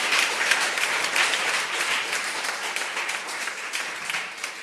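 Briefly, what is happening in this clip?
Audience applauding, starting suddenly.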